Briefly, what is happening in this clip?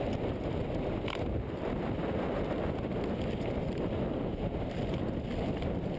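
Downhill mountain bike descending a loose gravel track at speed: a steady, loud rumble of tyres on gravel and wind on the microphone, with a few sharper clicks and rattles from the bike over rough ground.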